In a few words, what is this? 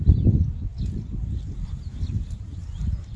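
bird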